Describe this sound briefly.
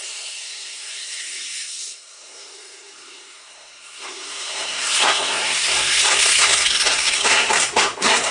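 Angle grinder cutting a sheet-metal truck fender in several bursts of varying length, with clatter from the fender being handled between cuts.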